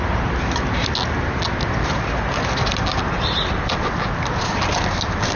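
Bichon Frise puppy chewing and gnawing on a rubber clog: irregular sharp little clicks and squeaks from teeth on the rubber, over a steady low background noise.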